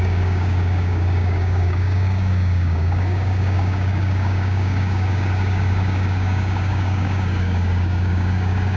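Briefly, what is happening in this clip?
Small crawler bulldozer's diesel engine running steadily at one constant pitch.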